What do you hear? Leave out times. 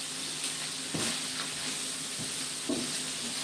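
Sliced steak and bell peppers sizzling steadily on a Blackstone electric griddle, with a few light knocks of a utensil turning the food.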